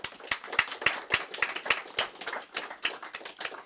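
Audience applauding, starting abruptly and running on as a dense stream of individual claps.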